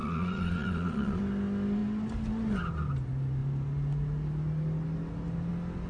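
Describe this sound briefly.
Opel Vectra B 2.0's engine under acceleration, heard from inside the cabin.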